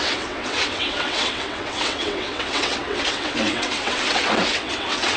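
Fresh coconut palm leaflets rustling and crackling faintly as they are woven by hand into a hat, with a bird cooing faintly in the background.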